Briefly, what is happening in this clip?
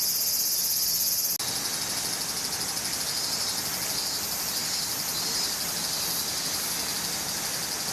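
Loud, steady, high-pitched chorus of insects.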